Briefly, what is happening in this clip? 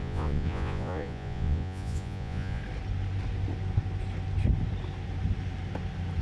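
An engine running steadily.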